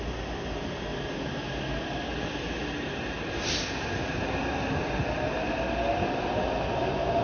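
Taipei Metro C381 train pulling out of an underground station, heard from the platform: a steady rumble, with the traction motors' whine rising in pitch and growing louder as it accelerates. A short sharp hiss comes about three and a half seconds in.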